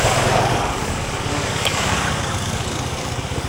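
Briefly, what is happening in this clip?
A road vehicle's engine running steadily with road noise, while other traffic swells past several times.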